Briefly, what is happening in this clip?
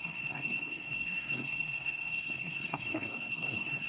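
Steady, high-pitched drone of insects, two unbroken shrill tones one above the other, over a low outdoor rumble, with a few faint clicks.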